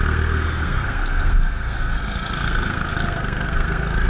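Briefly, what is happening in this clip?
A go-kart heard from a camera mounted on the kart while it laps: its engine running steadily, over a constant hiss.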